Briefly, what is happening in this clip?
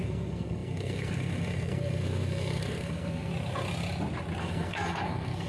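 Diesel engines running steadily: a Sonalika tractor idling while a Sumitomo hydraulic excavator works its arm and bucket alongside.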